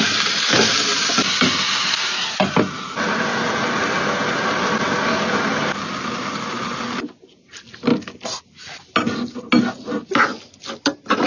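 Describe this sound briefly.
Minced meat and onion sizzling as they fry in a pan, with clicks of a utensil stirring.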